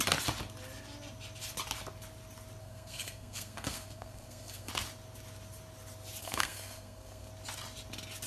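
Papers and sticker sheets being rummaged through: a handful of brief, faint rustles and taps every second or two, over a faint steady hum.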